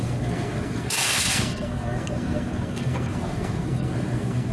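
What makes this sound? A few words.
hiss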